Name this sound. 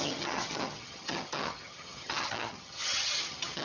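power drill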